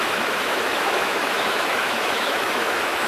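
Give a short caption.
Fast-flowing river rushing over shallows and around fallen branches: a steady, full rush of water. A few faint, short high bird chirps come through it now and then.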